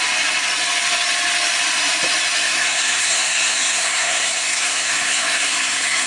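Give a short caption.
Band sawmill blade cutting lengthwise through a mahogany log: steady sawing noise of the blade and mill.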